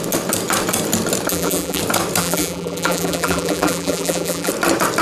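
Wire balloon whisk beating butter and sugar by hand in a ceramic bowl: rapid, rhythmic clicking and scraping as the wires strike the bowl, creaming the butter for butter icing.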